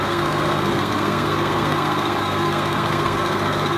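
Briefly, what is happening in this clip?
Movie projector running.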